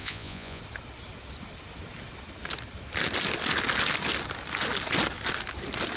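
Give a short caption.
A plastic bag crinkling and rustling as it is handled, in two spells, with a few single sharp clicks between them.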